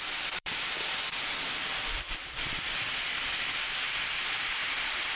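Flameless ration heater hissing steadily as it reacts with water inside its sleeve, heating the MRE pouches. The hiss swells louder for a moment about two seconds in.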